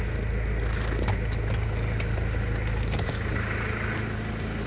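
Fiat Croma 2500 TD's 2.5-litre turbo-diesel engine idling steadily, with a low hum and scattered light ticks and clicks. About three seconds in, the low part of the hum changes.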